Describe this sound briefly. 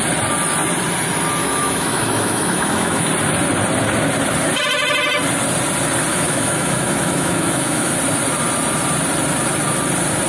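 Heavy diesel engines of JCB backhoe loaders running steadily during a truck recovery.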